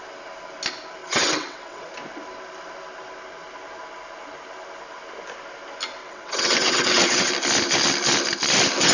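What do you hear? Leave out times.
Wood lathe running with a steady motor hum.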